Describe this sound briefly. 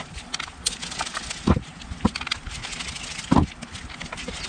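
Small steel screws and a screwdriver clicking and knocking on a wooden workbench while screws are backed out of an outboard carburetor body and set down: scattered sharp taps, about eight of them.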